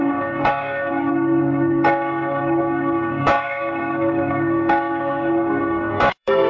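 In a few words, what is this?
church bell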